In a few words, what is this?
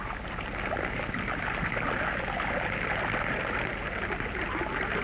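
water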